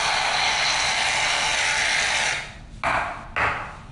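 Aerosol shaving cream can hissing steadily as foam is sprayed into a bowl of slime; the spray stops about two and a half seconds in. Two sharp knocks follow about half a second apart.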